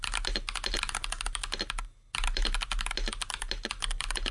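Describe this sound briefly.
Fast, continuous typing on a Nuphy Halo65 mechanical keyboard with Gateron Baby Kangaroo tactile switches, an aluminium plate and double-shot PBT keycaps: a dense stream of key clacks, broken by a few brief pauses.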